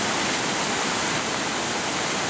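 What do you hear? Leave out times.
Steady rushing of a mountain stream cascading down a rocky gorge.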